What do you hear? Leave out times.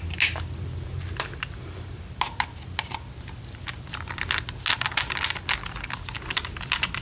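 Hands handling Amazon Echo Buttons and their packaging: irregular small plastic clicks and taps, a few sharper clacks, and stretches of soft rustling.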